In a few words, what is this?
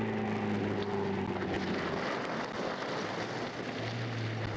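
car engine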